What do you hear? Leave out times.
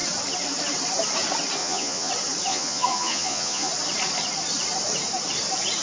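Outdoor ambience.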